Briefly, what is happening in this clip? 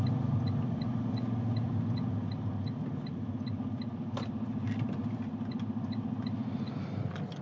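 Semi-truck diesel engine running steadily while driving.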